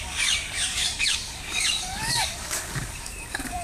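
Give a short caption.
Small birds chirping and twittering in repeated bursts of rapid high notes, with a few short lower calls in between.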